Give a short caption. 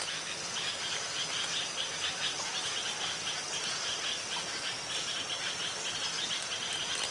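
A steady, faint chorus of insects trilling at a high pitch, with rapid fine pulsing throughout, and a few isolated faint clicks.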